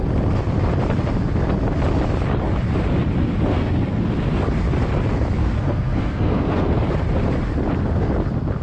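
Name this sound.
wind noise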